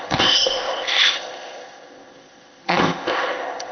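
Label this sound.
pistol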